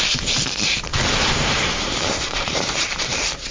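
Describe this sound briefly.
Hands crushing and crumbling chunks of packed baking soda, a dense crunchy crackling with two short lulls.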